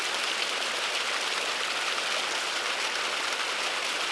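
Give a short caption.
Small waterfall, a thin stream of water spilling down a mossy bank and splashing steadily in an even hiss.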